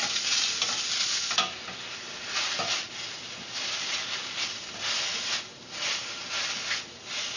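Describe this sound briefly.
Mushrooms sizzling as they fry in oil in a hot pan, with a wooden spatula scraping and knocking against the pan as they are stirred.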